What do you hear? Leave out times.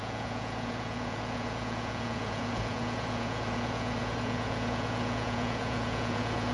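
Rollback tow truck's engine running steadily while its winch pulls a non-running car up the tilted deck.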